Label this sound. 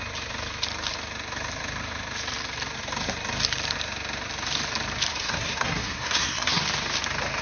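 jeep engine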